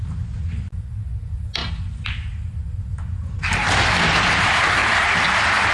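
Two sharp clicks of snooker balls about half a second apart, each with a brief ring. Just before the end a louder, steady rushing noise sets in and holds.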